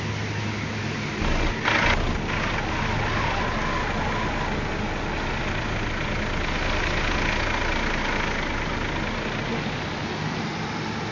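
Truck driving: steady engine drone with road noise, and two short, loud bursts of noise about one and a half seconds in.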